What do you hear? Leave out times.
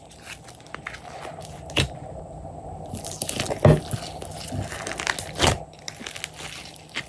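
Hands kneading, stretching and poking glossy slime: sticky crackling and squelching broken by many sharp, irregular pops, thickest in two busy spells.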